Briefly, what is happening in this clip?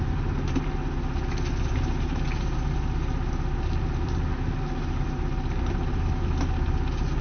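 A boat engine running steadily at a constant low speed, with a few sharp clicks over it.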